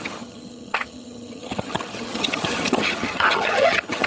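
Scattered light clicks and ticks over a faint hiss, with a denser cluster of small knocks about three seconds in.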